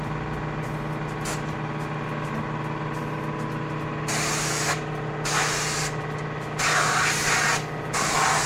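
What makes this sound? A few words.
air blow gun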